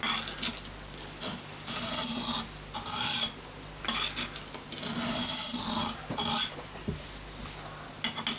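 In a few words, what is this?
knife sharpening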